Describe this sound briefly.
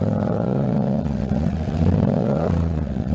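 Yamaha MT-07's parallel-twin engine running at low speed in slow traffic.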